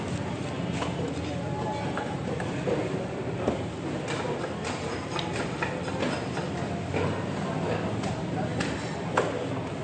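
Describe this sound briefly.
A large fish being scaled with a plastic scaler on a wooden chopping block.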